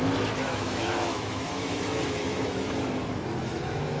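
Several winged sprint cars' V8 engines racing around a dirt oval, their overlapping engine notes rising and falling in pitch as the cars power through the turn.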